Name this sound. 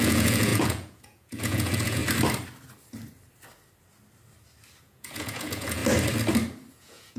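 sewing machine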